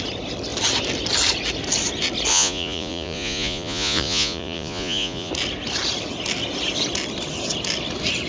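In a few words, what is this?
knife scraping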